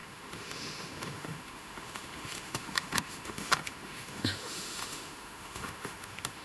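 Soft rustling of movement close to the microphone, with a scatter of sharp clicks and taps in the middle, the loudest about three and a half seconds in.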